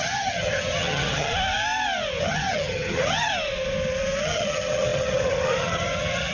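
FPV quadcopter's electric motors whining at a steady pitch, which swoops quickly up and down several times in the middle as the throttle is worked, over a rough low rumble.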